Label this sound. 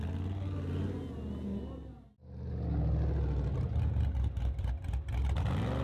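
buggy engine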